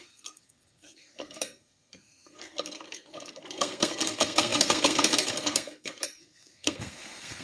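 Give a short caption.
Old mechanical sewing machine starting a seam on a kameez collar band. A few soft clicks come first.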